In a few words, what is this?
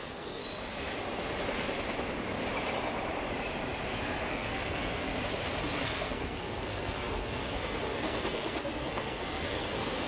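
freight train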